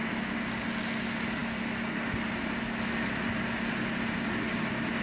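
Electric drive motors and gearboxes of a motorized travelling welding rotator, running under hand-pendant control with a steady low hum.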